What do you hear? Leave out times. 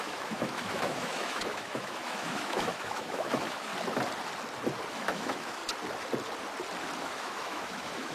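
Fast river water rushing and splashing around a rowed drift boat running through rough water.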